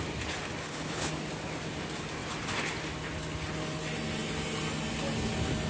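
Typhoon wind blowing steadily, with a few faint bangs from roofing being battered loose by the storm.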